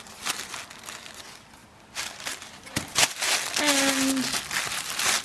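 Tissue paper rustling and crinkling as items are handled in it, in several bursts, loudest in the second half.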